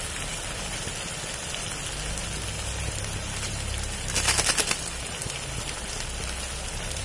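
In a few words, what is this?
frying food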